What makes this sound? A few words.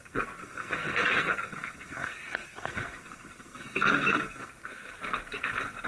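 breathing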